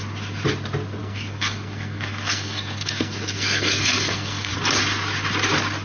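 Light clicks and knocks of eggs being handled and lifted out of a plastic egg tray, scattered irregularly, over a low steady hum.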